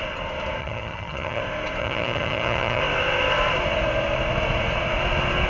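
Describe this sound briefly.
Stadium Super Truck V8 engines running hard at race speed, heard from on board, the engine pitch rising and falling with throttle and gear changes over road and wind noise.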